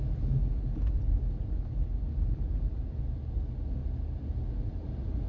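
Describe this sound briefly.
Car driving along a road: a steady low rumble of engine and road noise.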